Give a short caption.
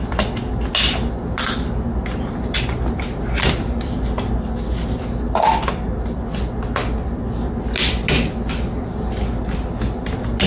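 Irregular sharp clicks and knocks of an AR-15 rifle and its fittings being handled and fitted, about a dozen spread out, over a steady low hum.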